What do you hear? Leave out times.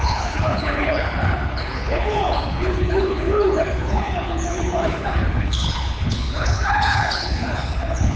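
Game sounds on an indoor basketball court: a basketball bouncing repeatedly on the hardwood, over near-continuous voices of players and spectators, with the echo of a large gym.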